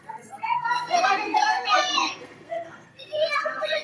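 A group of children shouting and chattering, with high, excited calls loudest between about one and two and a half seconds in.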